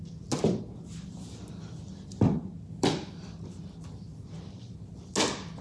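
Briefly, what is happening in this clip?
A ball thrown against a wall and fielded in a leather baseball glove during ground-ball practice.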